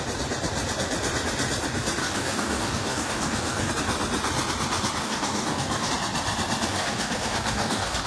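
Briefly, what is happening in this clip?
Reading T-1 class 4-8-4 steam locomotive No. 2102 running along the track, heard from a car driving alongside. Its sound is mixed into a steady rushing of road and wind noise.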